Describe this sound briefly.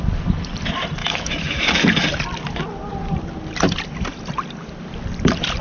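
Wooden canoe paddle strokes: the blade dipping and splashing beside the canoe.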